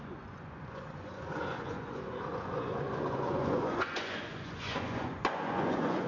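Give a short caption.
Skateboard wheels rolling over rough asphalt in several long passes, each swelling up and fading away, with a few sharp clacks of the board as it pops or lands.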